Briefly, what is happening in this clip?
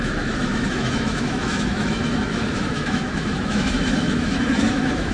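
Steady city street noise: a continuous low engine rumble from traffic, with no clear single event standing out.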